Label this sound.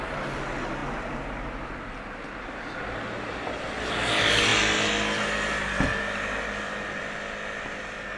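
motor vehicle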